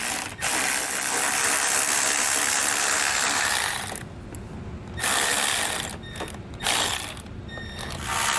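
Power ratchet running in bursts as it backs out the 10 mm bolts holding down the air filter box: one long run of about three and a half seconds, then three shorter ones.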